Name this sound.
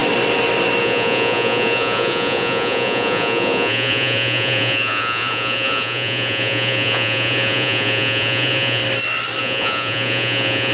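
table saw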